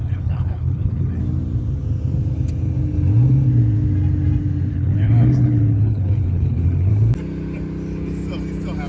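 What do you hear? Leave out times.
Car engine droning steadily, heard from inside the cabin while driving; later, car engines running nearby with their pitch rising and falling a few times as they are blipped.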